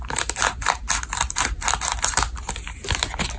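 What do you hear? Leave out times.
Yu-Gi-Oh! booster-pack foil wrappers being torn open and crinkled, in irregular spells of crackling separated by short pauses.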